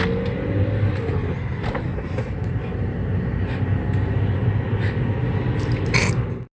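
Steady road and engine rumble heard from inside a car as it drives along, with a few light clicks and knocks. The sound cuts off suddenly near the end.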